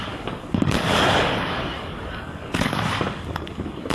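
Aerial fireworks going off: three sharp bangs, the first a quick double about a second in, then one near three seconds and one near the end, with a lingering rush of noise after the first.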